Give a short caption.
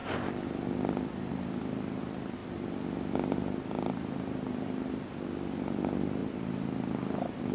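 Blue British Shorthair cat purring steadily, close to the microphone.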